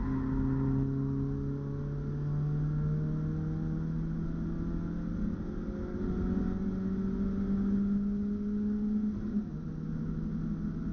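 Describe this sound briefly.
Inline-four engine of a BMW E36 318is heard from inside the cabin, running hard under load. Its pitch climbs slowly for most of the stretch, with a few brief dips, and a steady rushing noise runs underneath.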